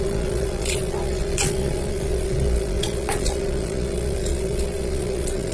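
Small sharp clicks and ticks of a screwdriver and wire being worked into the screw terminal of a plastic rotary switch, a few spaced apart, the loudest just under one and a half seconds in, over a steady background hum.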